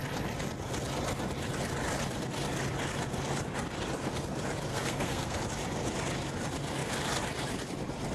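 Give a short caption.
Passenger train running at speed, heard from an open carriage window: a steady rush of wind and wheel noise over the rails with a low steady hum underneath.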